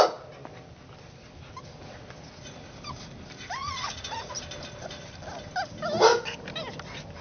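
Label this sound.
dog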